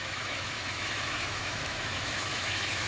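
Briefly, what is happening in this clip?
Freight train hauled by diesel-electric locomotives approaching: a steady low engine rumble that grows louder as it nears, with a few sharp clicks along the way.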